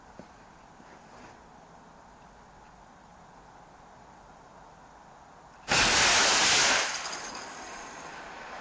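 Estes solid-fuel model rocket engine firing on a toy car: a sudden loud rushing hiss starts about five and a half seconds in, lasts about a second, then dies away over the next half second as the engine burns out.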